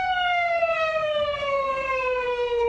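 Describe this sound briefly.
Japanese fire engine siren wailing. One long tone holds.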